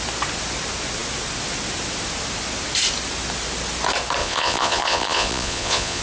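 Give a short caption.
Handling of a cardboard perfume box and its bottle.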